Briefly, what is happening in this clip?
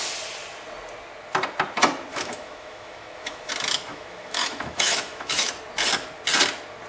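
Hand ratchet wrench clicking in short runs, with pauses between them, as it backs out the screws holding the battery cover bracket.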